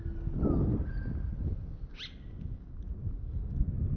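Steady low wind and road rumble from riding a scooter, with a few bird calls over it: a short whistle about a second in and a quick upward-sweeping call about two seconds in.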